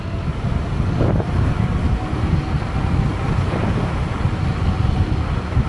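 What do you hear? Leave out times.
Wind rushing over the microphone and road rumble from a Teverun Fighter 11 electric scooter in motion, with a faint electric motor whine whose pitch slowly rises and falls with speed.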